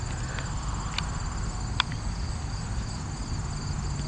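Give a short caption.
Field ambience: insects chirring in a steady high trill over a low rumble of wind on the microphone, with a few sharp clicks.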